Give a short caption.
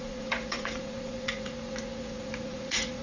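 A steady electrical hum of several fixed tones, with scattered sharp clicks and snaps and brief soft rustling as retail tool packaging is handled and opened; three clicks stand out as the loudest.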